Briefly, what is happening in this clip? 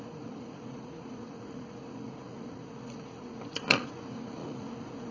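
Steady low electrical hum.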